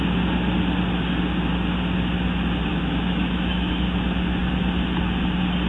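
Steady low hum with an even hiss over it, unchanging throughout, with no eagle calls.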